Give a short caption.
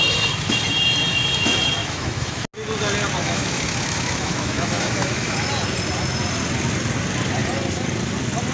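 Busy roadside street ambience: traffic noise and background voices.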